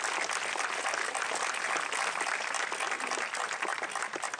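A large crowd of schoolchildren applauding: dense, steady clapping after a class performance, beginning to thin out at the very end.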